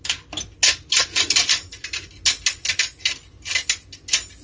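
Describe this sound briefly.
Small metal Insta Hang pegs being handled and pushed into the plastic Insta Hang tool: short bursts of rubbing and rattling.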